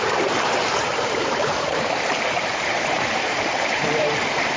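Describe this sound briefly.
Shallow stream running over stones: a steady rush and trickle of water, with occasional short knocks.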